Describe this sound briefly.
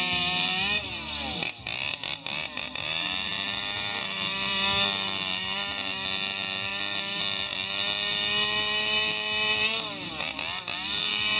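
Two-stroke chainsaw running at high revs as it carves into a wooden log, its pitch rising and falling as the chain bites and frees, with a few brief letups of the throttle.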